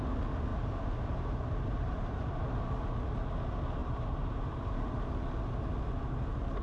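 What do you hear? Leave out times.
Steady, loud rush of wind buffeting the microphone of a camera riding on a bicycle descending at speed.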